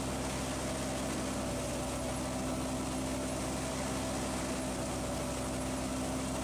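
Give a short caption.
A Batala wheat thresher running steadily at threshing speed, driven through a PTO shaft by a New Holland Fiat 480 tractor's diesel engine: a continuous, even mechanical drone and hum as it threshes wheat.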